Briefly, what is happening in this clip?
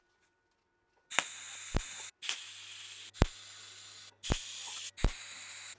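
TIG welding arc hissing through a series of short tack welds, each starting with a sharp click, with a low hum from the welder under the arc.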